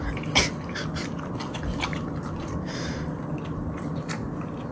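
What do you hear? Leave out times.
Rottweiler puppy chewing and smacking its lips over a piece of lemon: a run of faint clicks and smacks.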